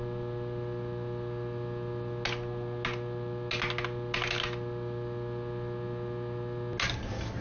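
Computer keyboard keystrokes typing into a search box. Two single key presses come first, then two quick runs of keys, then one louder key press near the end, all over a steady electrical hum.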